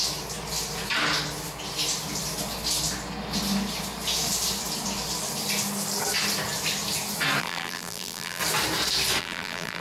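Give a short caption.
Handheld shower head spraying water onto a glass shower screen and tiles, rinsing off a muriatic acid cleaner, with irregular splashing.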